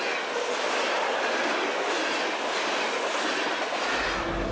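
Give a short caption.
A level-crossing bell ringing in steady pulses.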